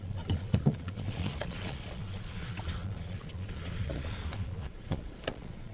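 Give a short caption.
Car engine idling, a steady low hum heard from inside the cabin, left running to keep the battery charged. Over it, a crumpled plastic water bottle is handled, with scattered knocks and clinks.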